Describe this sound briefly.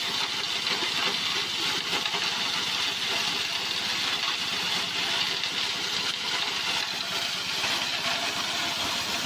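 Small petrol engine running a grass-chopping machine, steady, with the cutter shredding material fed into the hopper.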